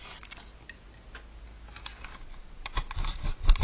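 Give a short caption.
A small metal spatula scraping and scratching pressed eyeshadow out of the wells of a plastic toy makeup palette.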